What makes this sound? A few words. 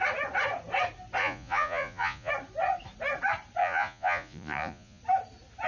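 dog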